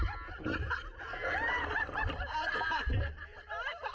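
Several people laughing and snickering together at the water's surface, with low rumbles of water splashing close to the camera.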